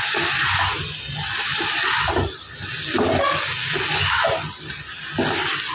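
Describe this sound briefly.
Spatula stirring and scraping boiled baby potatoes and vegetables through onion masala in a non-stick kadai, in repeated uneven strokes over a steady sizzle of frying.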